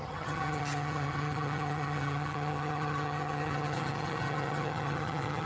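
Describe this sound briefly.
EMCO Emcomat 20D lathe's spindle drive starting after a few clicks and running with a steady hum and whine.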